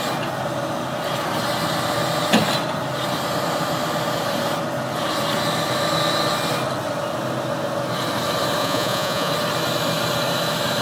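Boom truck engine and hydraulic crane running steadily as the crane lifts and swings a pallet of cedar decking, a steady mechanical drone with a faint whine. A single sharp click about two seconds in.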